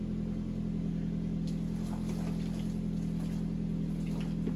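A steady low mechanical hum of an engine or motor running, with a few faint light ticks over it.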